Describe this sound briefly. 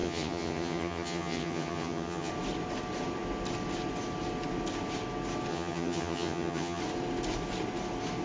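Hanwha Decan F2 pick-and-place machine running: a steady hum and whine from its linear-motor gantry, with rapid ticking clicks as the head picks and places components.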